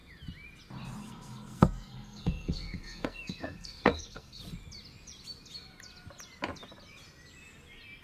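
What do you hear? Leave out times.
A knife chopping potatoes on a thick wooden chopping board.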